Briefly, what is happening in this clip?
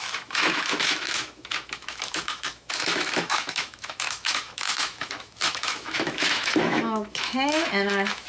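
Cricut Infusible Ink transfer sheet crinkling and crackling in the hands as the cut excess is bent and peeled off its clear plastic liner during weeding. The sound comes in many short, irregular crackles.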